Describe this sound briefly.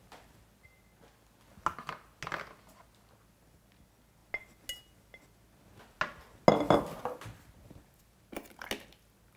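Metal serving spoon dishing up couscous.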